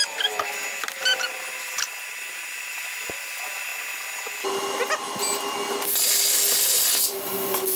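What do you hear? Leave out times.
Stepper motors of a Langmuir CrossFire Pro CNC plasma table driving the gantry and torch in short whining moves, with clicks.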